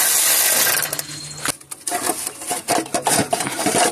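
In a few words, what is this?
power ratchet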